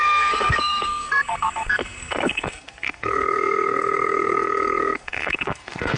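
Vintage telephone exchange sounds from old Panel, Step and Crossbar central offices. A held tone comes first, then a quick run of short signalling beeps, clicks and switching rasps, and then a steady, slightly pulsing tone about two seconds long.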